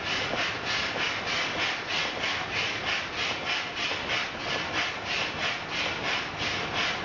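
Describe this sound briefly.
Hand-operated floor air pump being worked in quick, steady strokes to inflate a large clear plastic bag.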